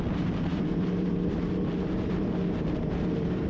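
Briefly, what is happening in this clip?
Sport bike engine running under steady throttle at cruising speed.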